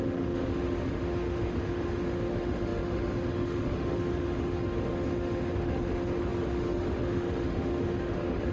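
Steady drone of a ship's engine-room machinery: a constant hum with two steady tones over an even rushing noise, unchanging throughout.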